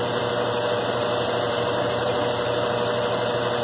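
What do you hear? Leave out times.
Consul CWG12 top-load washing machine spinning its basket: a steady motor hum with a constant tone.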